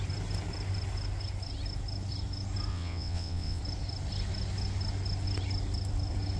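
An insect, a cricket by its sound, chirping in a fast, even pulse of a single high note, over a steady low hum, with one short knock near the end.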